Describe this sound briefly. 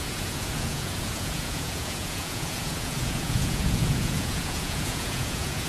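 Steady hiss of heavy rain, with several low rumbles that swell and fade.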